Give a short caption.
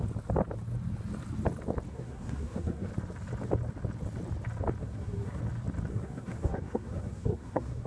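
Wind buffeting the microphone over the steady low rumble of a pickup truck driving along a road, with frequent irregular clicks and knocks.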